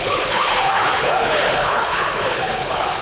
Kreyenbrück, Oldenburg, Deutschland - swimming hall ambience
swimming hall ambience, training course for school kids
(Sony PCM D50)
Oldenburg, Germany, 14 March 2015, 10:55